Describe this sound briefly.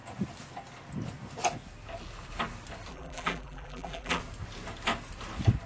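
Irregular metallic clicks and knocks of hand tools, a wrench among them, on the fittings under an F-16 as ground crew fasten hardware.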